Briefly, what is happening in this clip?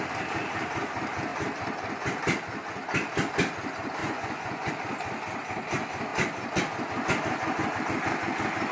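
Single-cylinder horizontal diesel engine of a công nông farm vehicle running with a rapid, even firing beat as the vehicle drives slowly, with a few sharper clicks and rattles over it.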